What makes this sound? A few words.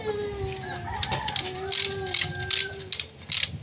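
ratchet wrench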